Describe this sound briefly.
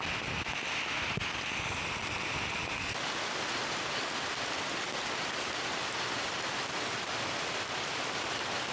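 Steady rain falling, an even hiss.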